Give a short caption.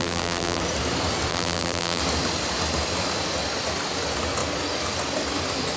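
Model trains running on a large model railway layout: a steady, even rumble and whir of wheels and motors on the track.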